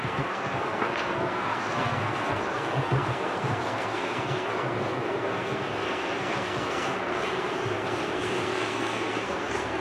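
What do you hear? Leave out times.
Steady outdoor city background noise: a constant low hum of distant traffic and machinery with a faint drone held underneath.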